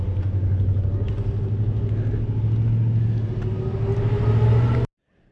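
Riding noise on a bicycle: wind rumbling on the microphone over a steady low drone, with a faint rising whine in the last couple of seconds, cut off abruptly about four and a half seconds in.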